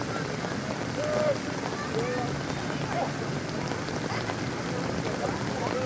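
Steady rain falling, an even hiss of rain on surfaces near the microphone with scattered fine drop ticks, and faint distant voices underneath.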